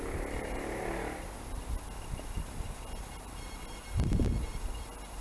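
Wind buffeting the camera microphone: an uneven low rumble, with a stronger gust about four seconds in.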